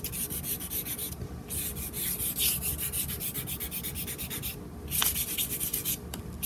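Chalk pastel scratching across paper in rapid back-and-forth strokes, pausing briefly about one and a half seconds in, around five seconds and again near six.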